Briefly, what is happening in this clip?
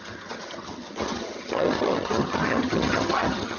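Rustling and handling noises in irregular bursts, as gear and clothing are moved about close to the microphone.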